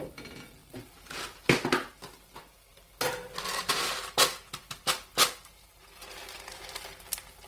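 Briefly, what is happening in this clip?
Chopped bell peppers and carrots sizzling steadily in oil in an old pan, with a few utensil knocks.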